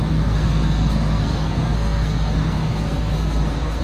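Steady low rumble of a vehicle in motion, with a constant low hum over it.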